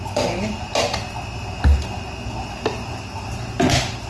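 Kitchen handling sounds from a table knife and a mayonnaise jar: about five sharp clicks and knocks, with a dull thump about two seconds in and the loudest knock near the end.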